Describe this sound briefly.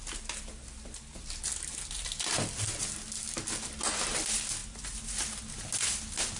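Plastic shrink-wrap film being peeled and torn off a vinyl LP sleeve, crinkling and crackling irregularly.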